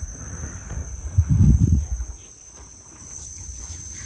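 Steady, high-pitched chirring of insects in two even tones, with a brief low rumble about a second in.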